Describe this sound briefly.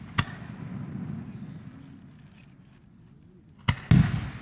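Aerial firework shells bursting.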